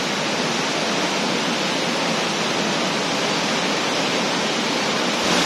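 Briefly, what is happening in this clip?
Steady rush of falling water from a waterfall and stream cascades.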